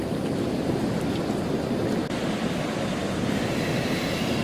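Steady outdoor wash of wind and moving water: river current and surf, with wind buffeting the microphone.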